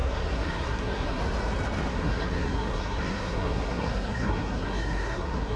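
Freight train cars rolling past close by, a steady loud rumble and rattle of wheels on rail. A faint high squeal comes and goes.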